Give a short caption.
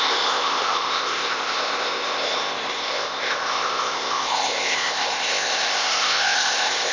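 Small electric drive motor and gears of a 1:20-scale Double E RC road roller whining steadily as the toy drives slowly across dirt, the pitch wavering slightly as it moves.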